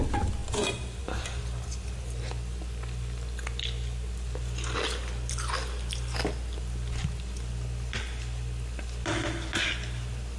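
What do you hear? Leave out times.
Metal spatula scraping and breaking off packed freezer frost.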